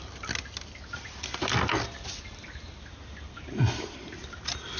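Water pump being worked loose and pulled off a GM 3800 V6 engine: scattered light clicks and knocks, with one loud sharp knock a little under two seconds in.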